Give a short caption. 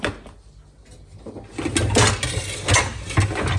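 Clatter and knocks of tidying up: things being handled, set down and put away.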